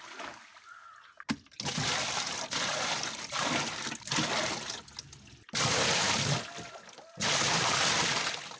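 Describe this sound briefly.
Water splashing and pouring in an old refrigerator box used as a fish tank, as its murky water is emptied and fresh water is poured in. It comes in several bouts with short breaks.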